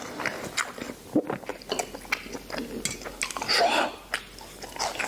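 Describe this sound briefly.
Eating sounds.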